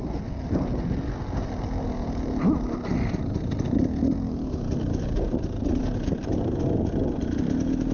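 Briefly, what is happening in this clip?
Enduro dirt bike engine heard close up from on the bike, revving up and dropping off again and again as the throttle is opened and closed over rough trail.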